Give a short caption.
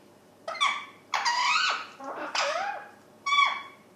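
Pet ringneck parrot calling.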